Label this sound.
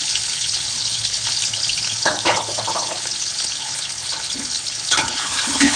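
frying onions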